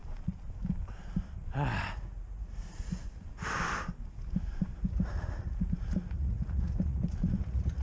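Trek Roscoe 6 hardtail mountain bike rattling and knocking over rough trail: many small clicks over a low rumble. A few short hissing rushes of noise come through, the strongest about two and about four seconds in.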